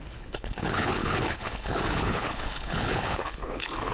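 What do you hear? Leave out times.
Fluffy frozen ice being bitten and chewed, with bite after bite of crisp crunching.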